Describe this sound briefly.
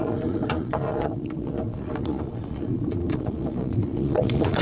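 Crimping pliers and red insulated terminals being handled on heavy-gauge power cable: a series of light clicks and knocks.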